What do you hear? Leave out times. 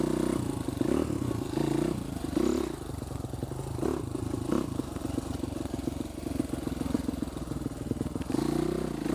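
Husqvarna TXC250 four-stroke dirt bike engine running on a downhill trail ride, its note rising and falling with the throttle, with rattles and knocks from the bike over a rough dirt track.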